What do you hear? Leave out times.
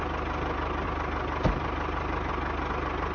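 Tractor engine running steadily at idle with a fast, even knock.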